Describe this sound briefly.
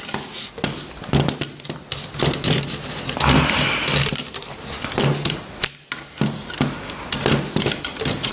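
Hands handling a small travel tripod: irregular clicks and knocks of its metal legs and plastic fittings as it is unfolded and set up on a wooden table.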